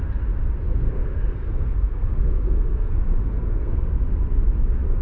Binckhorst Uranusstraat
parabolic mic under bridge
The Hague, The Netherlands